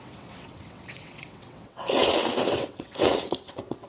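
Qishan saozi noodles being slurped from a bowl of sour-spicy soup: loud, hissy sucking slurps about two and three seconds in, with small wet clicks between them. The first two seconds are quiet.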